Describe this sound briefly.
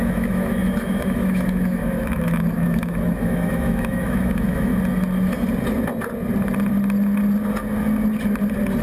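Renault 5 GT Turbo rally car's turbocharged four-cylinder engine, heard from inside the cabin, running hard at high revs. Its pitch steps up and down as the car accelerates and slows.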